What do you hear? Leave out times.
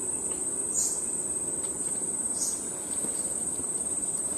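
Steady high-pitched insect chorus, unbroken throughout.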